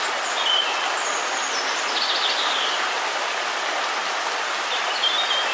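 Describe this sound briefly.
River water flowing in a steady rush.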